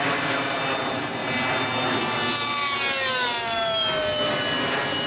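Radio-controlled model jet fighter making a low, fast pass: a steady rushing jet noise, with its high engine whine dropping in pitch about three seconds in as it goes by.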